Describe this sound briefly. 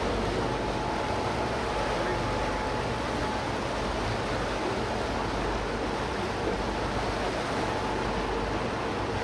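Steady rushing noise of a sightseeing boat under way, water and air rushing past, with a faint steady hum running through it.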